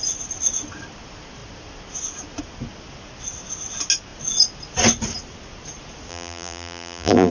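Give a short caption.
Potassium chloride powder scooped out of a plastic bag and poured into a glass jar, in several rustling, sliding bursts with pauses between.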